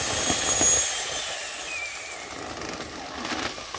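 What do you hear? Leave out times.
Inflatable vinyl bunny toys squeaking and creaking as they are squeezed and rubbed against each other to deflate them, with irregular high wavering squeals.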